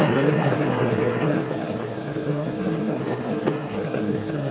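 Open safari game-drive vehicle's engine running as it drives along a dirt track. It is loudest at the start and eases a little after a couple of seconds.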